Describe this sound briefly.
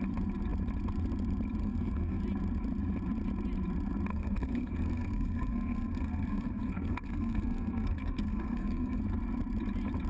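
Loud, steady rumble of a dog scooter's wheels rolling fast over a dirt and gravel trail, mixed with wind buffeting the microphone of a camera mounted on the scooter's handlebars.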